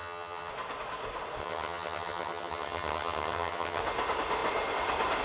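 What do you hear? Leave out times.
JR 381 series 'Yakumo' limited express electric train passing at speed.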